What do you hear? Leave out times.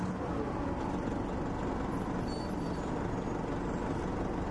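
Inside a 1996 Nova Bus RTS-06 under way: its Detroit Diesel Series 50 four-cylinder diesel and Allison VR-731 automatic transmission running steadily.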